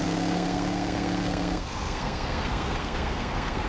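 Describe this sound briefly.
Turbocharged V8 of a Pontiac Trans Am WS6 accelerating on the road, its note climbing slowly in pitch.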